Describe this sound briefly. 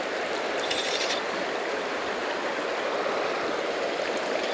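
Shallow mountain stream running over a gravel bed: a steady rush of flowing water.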